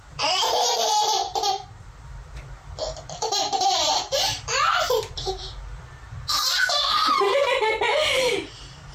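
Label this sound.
baby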